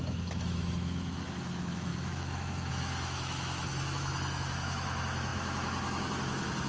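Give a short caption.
Fire apparatus engine running steadily at a constant speed, with a steady rushing hiss of water flowing from the hoses over it.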